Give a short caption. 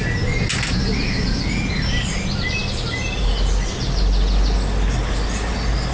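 Birds chirping and trilling in the background.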